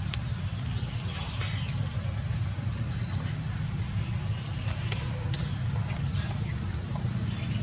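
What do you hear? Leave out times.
Outdoor ambience: a steady low rumble under scattered faint high chirps.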